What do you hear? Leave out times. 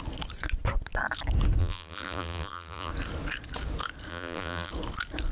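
Chewing gum close up at the microphone: irregular wet smacks and clicks of the mouth.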